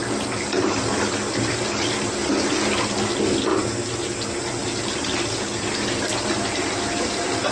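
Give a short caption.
Chicken curry gravy simmering and bubbling in a steel pan while a steel spoon stirs it, knocking against the pan a few times.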